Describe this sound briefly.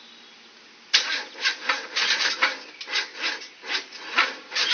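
Starter motor cranking a 1.2-litre Renault Clio engine that has been run dry of oil and coolant.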